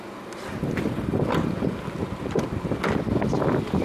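Uneven rumbling and rustling from wind and handling on the microphone, with two sharp knocks, about a second and a half and three seconds in.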